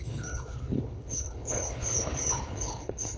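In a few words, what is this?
animal call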